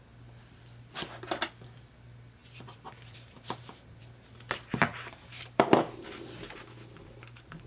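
Scrapbooking handling sounds: a pen-like piercing tool, ruler and cardstock on a cutting mat making a scatter of sharp clicks and taps, the loudest pair about five and a half seconds in, followed by a short rustle of paper. A low steady hum runs underneath.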